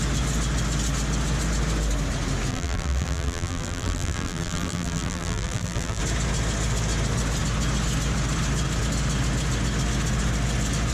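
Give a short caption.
Tractor engine running steadily, heard from inside the cab, its note shifting slightly a couple of times.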